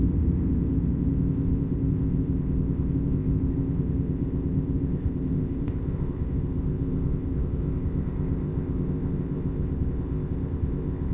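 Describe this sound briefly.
Steady, loud cabin rumble of a Boeing 737-800, its engine and airflow noise heard from a passenger seat, with a faint steady whine above the rumble.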